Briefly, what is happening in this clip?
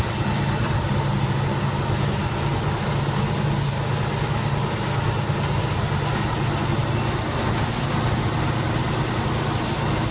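Tatra 813's air-cooled V12 diesel engine running steadily as the truck drives over a dirt track, heard from inside the cab as an even low drone.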